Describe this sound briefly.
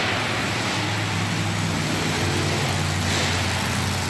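Several monster truck engines running as the trucks drive around the arena floor: a steady low engine note, with the revs rising and falling several times.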